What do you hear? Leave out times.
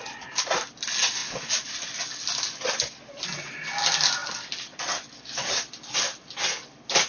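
Box cutter slicing through heavily taped plastic wrapping on a large cardboard parcel, the wrapping crinkling and tearing in irregular rips and rustles, with a few short squeaks.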